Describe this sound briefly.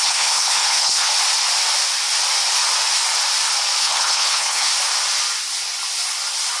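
Handheld shower head spraying a steady hiss of water onto a crocodilian's back and the tiled floor.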